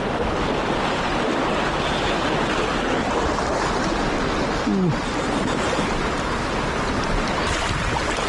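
Stream water rushing steadily, with a brief falling sound about four and a half seconds in.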